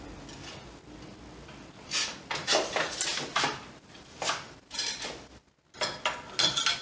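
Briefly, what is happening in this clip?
A four-shaft floor loom being worked.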